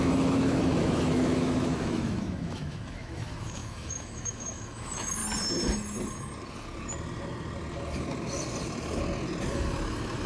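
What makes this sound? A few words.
garbage truck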